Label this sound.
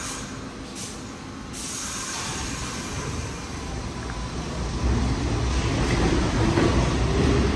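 subway train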